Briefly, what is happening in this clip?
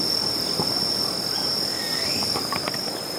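Cicadas droning, a steady high-pitched buzz that breaks off briefly now and then, with scattered faint clicks and knocks later on.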